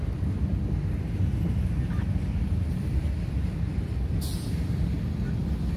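Diesel freight locomotive engine running with a steady low rumble as it moves slowly away. A short hiss cuts in about four seconds in.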